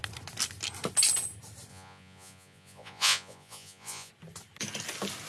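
A few sharp metallic clicks and clinks from handling a click-type torque wrench, one with a short metallic ring. About four and a half seconds in, a steady hiss starts.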